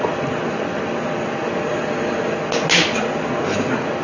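Two sharp slaps of a signer's hands striking together, close together near the end, the second louder, over a steady low room hiss.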